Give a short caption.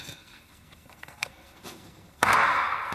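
Handling noise from a plastic car door panel and its wiring: small plastic clicks.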